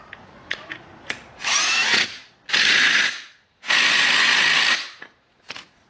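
Cordless drill run in three short bursts against an engine belt pulley, the first spinning up in pitch and the last about a second long. A few light clicks of handling come before the bursts and one after.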